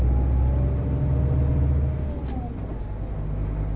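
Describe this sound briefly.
Scania Citywide Interurban bus engine and drivetrain heard from on board.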